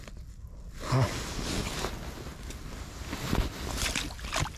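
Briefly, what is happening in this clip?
Low wind rumble on the microphone and rustling of dry reeds and clothing as a chub is released back into the river.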